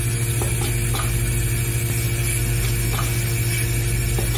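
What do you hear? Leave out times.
Vibratory bowl feeder running with a steady electromagnetic hum, small parts rattling and clicking irregularly as they travel along the bowl track.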